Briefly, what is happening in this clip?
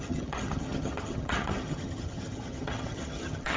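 Chalk writing on a blackboard: faint scratching strokes broken by a series of sharp taps as the chalk strikes the board.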